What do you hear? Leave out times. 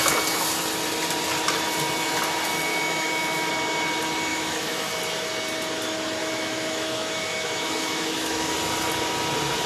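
Wet/dry shop vacuum running steadily, a constant rush of air with a steady motor whine.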